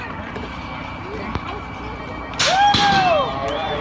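BMX starting gate dropping about three seconds in: a rush of noise ending in a sharp slam, with a loud shout from the crowd at the same moment, over a steady outdoor babble of voices.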